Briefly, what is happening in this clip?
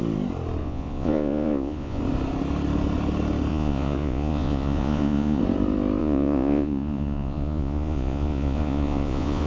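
Dirt bike engine heard from on board, revving up and down over and over as the bike is ridden along a dirt trail.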